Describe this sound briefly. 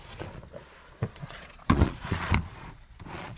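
Plastic crates full of spray paint cans being pulled out and slid back in a van's cargo area: cans clinking and rattling, plastic scraping, and a string of knocks.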